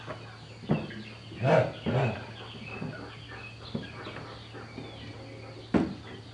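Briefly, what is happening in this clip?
Farmyard animal calls.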